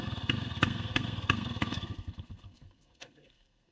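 Yamaha RX135's 132 cc two-stroke single idling through its stock exhaust, with sharp, regular pops about three a second, then winding down and dying away about two to three seconds in.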